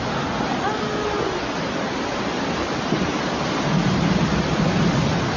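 Muddy floodwater rushing down a street as a fast flash-flood torrent, a steady loud wash of water noise.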